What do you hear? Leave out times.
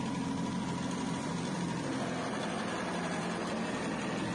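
Soybean hull-peeling and separating machine running steadily, its motor and drive giving a continuous low drone.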